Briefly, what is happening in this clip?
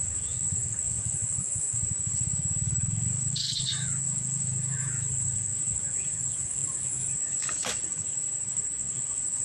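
Insects keep up a steady high-pitched trill.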